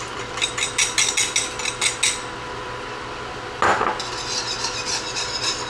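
A quick run of light clinks of a wire whisk against a glass bowl as cornstarch slurry is poured into boiling broth, then one sharp clank about four seconds in. After that the whisk swishes steadily through the broth in the pan, stirring the slurry in to thicken it into gravy.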